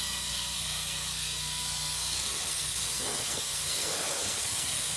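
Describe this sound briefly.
Hydraulic concrete hand saw with a large diamond blade wet-cutting a concrete block: a loud, steady grinding hiss of the blade in the cut, with a steady low drone underneath.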